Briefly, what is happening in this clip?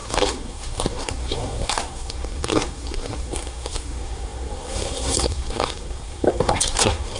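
Bites and chewing of crispy hawawshi, Egyptian flatbread stuffed with spiced minced meat and baked, the crust cracking in sharp crunches between softer chewing.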